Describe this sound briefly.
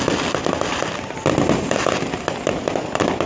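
Aerial fireworks display: dense, rapid crackling and popping from bursting shells.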